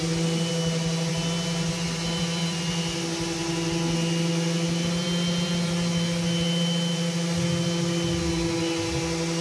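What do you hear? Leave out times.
Random orbital sander running steadily.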